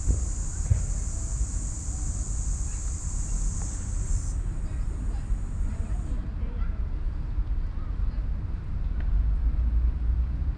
Lyon, Rue Chaziere, at the Villa Gillet
Children playing, insects.
Lyon, France